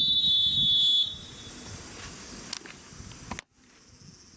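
Referee's whistle blown in one long steady blast of about a second. It is the final long note of a short-short-long whistle signal that ends the match.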